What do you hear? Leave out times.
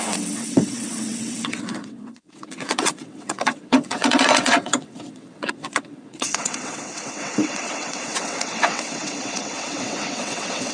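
TIG welding arc running at about 107 amps on thin steel subframe plates: a steady hiss with a high whine, stopping and restarting between runs.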